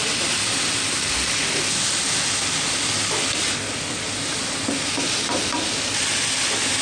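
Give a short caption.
Food sizzling loudly as it cooks, with scattered sharp clicks and knocks of utensils.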